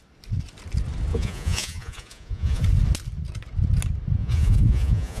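Small dead twigs snapping as they are broken off a tree by hand: several sharp cracks about a second apart, with low rumbling in between.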